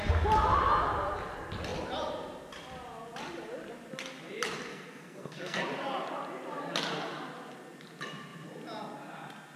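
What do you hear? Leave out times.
Badminton play in a large gym: many sharp racket strikes on the shuttlecock and thuds of footsteps on the wooden court, with voices echoing in the hall.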